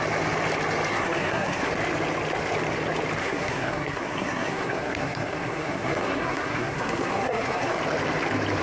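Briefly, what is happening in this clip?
Water lapping and trickling against the hull of an inflatable canoe moving slowly on calm sea, with scattered faint small clicks and a faint steady low hum underneath.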